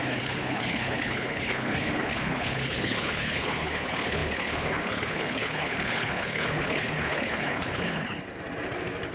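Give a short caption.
Predator 212cc single-cylinder four-stroke engine running on a homemade belt-drive buggy, its speed shifting a few times.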